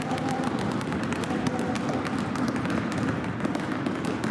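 Several basketballs dribbled hard and fast on a hardwood gym floor: two players each pound two balls at once, giving a dense, unbroken patter of bounces.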